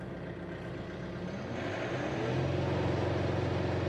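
John Deere 4075R compact tractor's diesel engine running low, then about one and a half seconds in revving up and holding at a higher, louder speed as the three-point hitch tries to lift a heavy three-bottom rollover plow. A hiss comes in along with the higher engine speed.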